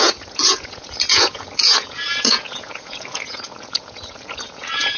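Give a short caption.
Metal ladle stirring a steaming fish and amaranth-stem curry in an aluminium pot, with repeated clicks and knocks of the ladle against the pot and the wet sloshing of the curry.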